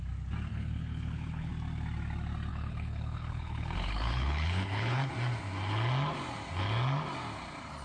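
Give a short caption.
A four-wheel-drive's engine works up a steep, slippery mud-and-rock climb.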